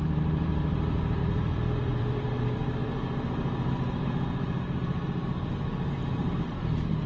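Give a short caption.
The Cummins ISM inline-six diesel of a 2011 MCI D4505 motor coach running under load.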